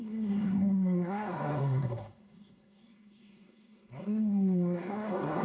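Lion roaring: two long, deep roars about two seconds apart, each lasting about two seconds.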